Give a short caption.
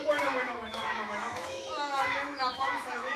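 A crowd of children chattering and calling out together, many voices overlapping at once.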